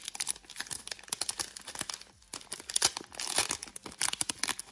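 Foil wrapper of a Pokémon card booster pack being torn open and crinkled by hand, a run of irregular sharp crackles and rips with a short lull a little after two seconds in.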